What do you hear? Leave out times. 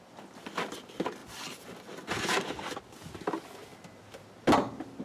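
A cardboard box being opened and a mini fridge slid out of it: flaps rustling, cardboard scraping and light handling knocks.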